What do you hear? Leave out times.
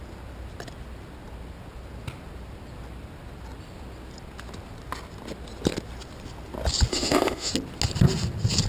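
Close handling of a plastic worm tub and baiting a hook with a nightcrawler.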